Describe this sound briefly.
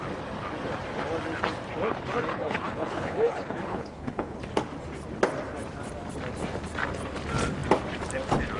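Indistinct overlapping voices and commotion that start very quiet and grow steadily louder.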